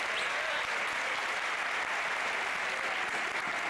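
Crowd applauding steadily, a dense continuous clapping with no break.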